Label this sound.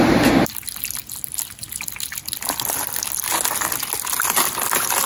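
dripping water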